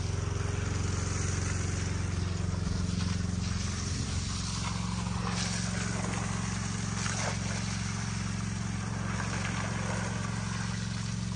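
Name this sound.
engine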